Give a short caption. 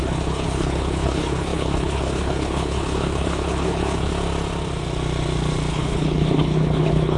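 Motorcycle engine running steadily while riding.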